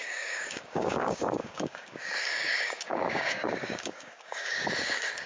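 A person breathing hard while walking, each breath in and out audible, about one cycle every two seconds, with footsteps crunching on loose stones.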